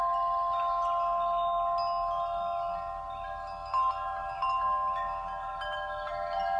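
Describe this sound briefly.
Chimes ringing: tuned tones struck at irregular moments, each ringing on and overlapping the others.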